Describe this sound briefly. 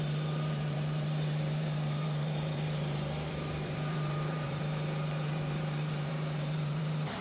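Diesel engine of a Wood-Mizer LT40 sawmill (Yanmar) running steadily.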